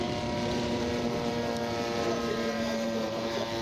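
Propeller engine of a large radio-controlled model aircraft droning steadily in flight, holding a nearly constant pitch.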